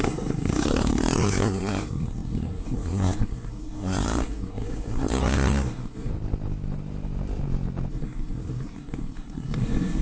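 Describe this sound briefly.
2009 KTM 450 dirt bike's single-cylinder four-stroke engine, heard close up, revving hard in repeated surges and backing off as it is ridden over a rough dirt track, with rattling and scraping from the bumpy ground.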